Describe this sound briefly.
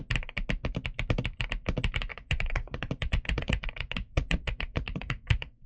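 Kzzi K75 Lite mechanical keyboard with Rain linear switches and MDA-profile PBT keycaps, typed on fast and continuously.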